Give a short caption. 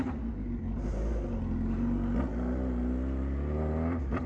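Motorcycle engine pulling away under acceleration, starting suddenly and loud.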